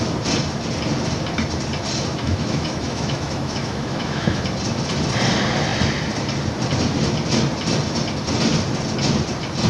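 Scattered light clicks and rustles of rubber bands being handled, pulled and looped over a cord.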